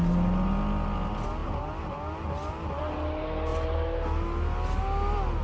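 Porsche 718 Cayman GT4 RS's naturally aspirated 4.0-litre flat-six firing up with a quick rev. It then accelerates hard, its pitch climbing and dropping back at each upshift, about three times.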